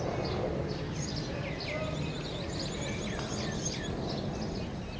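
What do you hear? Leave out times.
Many small birds chirping, with short calls and some falling whistles, over a steady low outdoor rumble.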